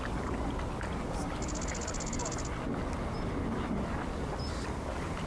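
Outdoor lakeside ambience: a steady low rumble and hiss, with a rapid high trill about two seconds in and a few faint short chirps from birds.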